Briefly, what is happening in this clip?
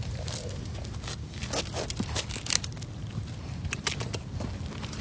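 Scattered light clicks and jingles of a large dog stepping about on a leash on bare concrete.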